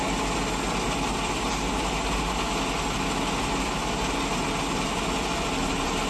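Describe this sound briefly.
Heavy vehicle engine idling steadily, an even mechanical drone that holds at the same level throughout.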